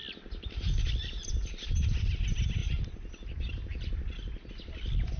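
Small birds chirping and twittering around a riverbank, with low rumbles on and off, strongest around two seconds in.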